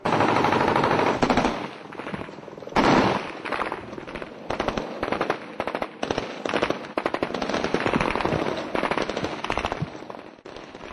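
Bursts of automatic gunfire, rapid shots in runs several seconds long, loudest near the start and again about three seconds in.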